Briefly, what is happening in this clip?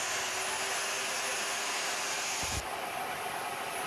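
Electric chainsaw running on a test run, its motor and chain going steadily.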